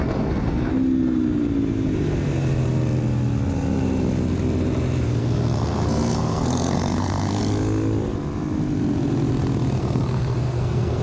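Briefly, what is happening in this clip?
Husqvarna FS 450 supermoto's single-cylinder four-stroke engine ridden hard, its revs rising and falling over and over through the laps.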